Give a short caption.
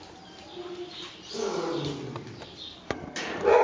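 Dog barking in about five short, loud bursts, spaced irregularly.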